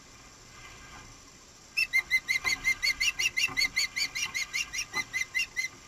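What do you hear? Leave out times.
Osprey calling, a rapid series of short, high whistled chirps.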